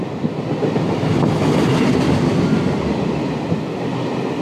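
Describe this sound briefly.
Freight train passing at speed, its wheels clacking over rail joints in a steady run of clickety-clack over the running rumble.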